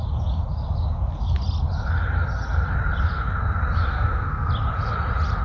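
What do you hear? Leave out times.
Birds chirping over a steady low rumble.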